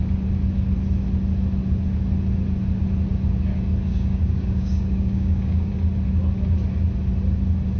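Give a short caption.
Mercedes-Benz OC500LE CNG bus heard from inside the passenger cabin, its gas engine running with a steady low rumble and a constant hum held at one pitch.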